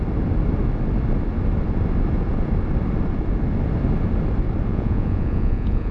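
Steady wind rush over the microphone of a Ducati Multistrada V4 S motorcycle cruising at about 95 km/h, heaviest in the low end. The noise eases slightly near the end as the bike slows for town riding.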